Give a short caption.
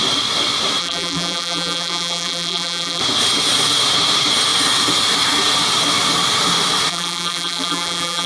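Vertical band saw cutting lengthwise through a log: a steady hiss with a high, even whine from the blade running through the wood.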